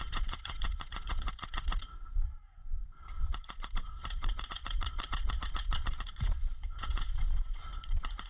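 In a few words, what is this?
airsoft gun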